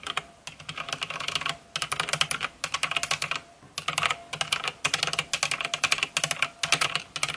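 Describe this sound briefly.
Rapid typing on a mechanical keyboard with brown switches, a dense run of keystroke clicks.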